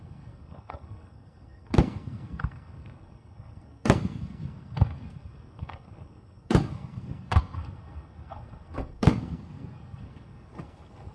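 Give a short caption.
Aerial firework shells bursting in a star mine barrage.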